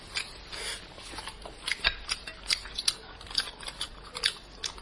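Gloved hands pulling apart a cooked sheep's head: a run of sharp crackles and clicks as thin plastic gloves crinkle and meat and small bones come apart.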